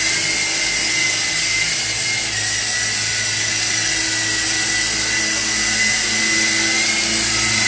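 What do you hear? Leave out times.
Silverlit toy RC helicopter with coaxial rotors flying: a steady, high-pitched electric motor whine over a low rotor hum, the whine's pitch wavering slightly now and then.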